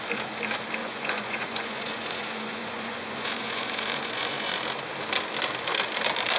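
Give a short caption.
Chairlift haul rope and chair grip running over a lift tower's sheave wheels.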